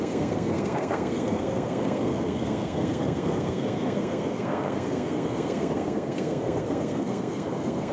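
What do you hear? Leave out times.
Steady wind rush buffeting the microphone of a camera riding on a moving bicycle.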